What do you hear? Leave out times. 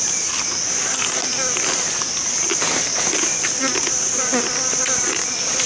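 A steady, high-pitched drone of insects in the forest, with scattered small clicks and knocks over it.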